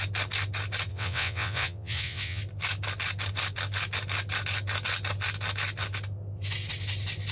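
Hand-twisted salt grinder cracking salt crystals: rapid rasping clicks, about seven a second, in three spells with two short pauses, stopping near the end.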